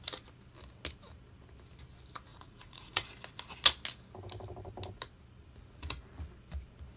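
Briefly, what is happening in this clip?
A paper planner sticker being peeled from its backing sheet and pressed and smoothed onto the page by hand: scattered light clicks and taps, with a few short rustles of paper.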